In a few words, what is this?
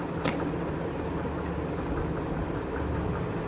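hum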